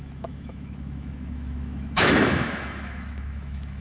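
A single 12-gauge shotgun blast firing a Duplex Kaviar slug about two seconds in: one sharp, loud report with a short ringing tail that fades within about half a second.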